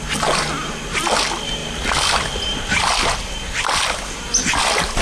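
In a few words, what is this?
fishing lure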